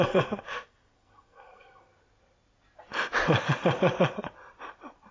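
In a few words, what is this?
voice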